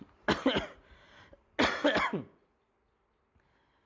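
A person coughing twice, the coughs a little over a second apart.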